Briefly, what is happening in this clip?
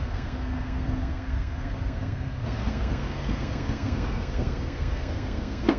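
Roadside street ambience: a steady low rumble of passing vehicle engines.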